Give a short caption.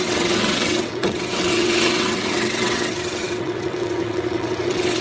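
A carbide turning tool cutting a spinning mesquite blank on a wood lathe: a steady hissing scrape over the lathe motor's hum.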